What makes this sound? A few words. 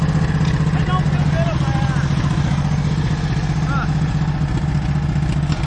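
garden tractor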